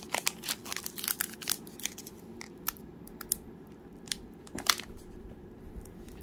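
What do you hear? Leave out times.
Trading-card pack wrapper being torn open and crinkled by hand.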